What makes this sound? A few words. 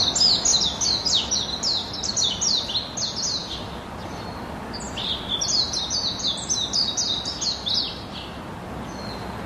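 songbird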